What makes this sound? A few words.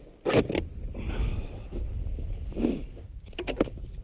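gear handling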